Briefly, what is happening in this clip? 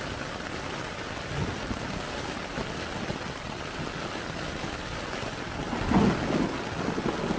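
Heavy rain falling steadily on a tent.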